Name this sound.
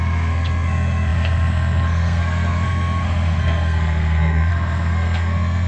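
dump truck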